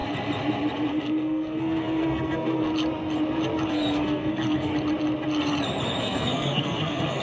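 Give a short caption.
Electric motor and gearbox of a radio-controlled scale Mercedes off-roader whining as it drives, heard from inside its cab.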